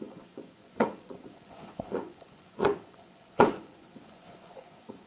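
Knocks and clunks of the Honda Valkyrie's rear final drive being handled and worked into place on the swingarm: four sharp knocks about a second apart, the loudest a little past halfway, with fainter clicks between.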